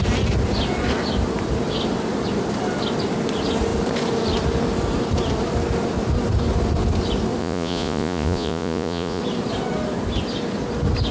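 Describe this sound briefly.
Honeybees humming faintly and steadily on a comb frame lifted from an open hive.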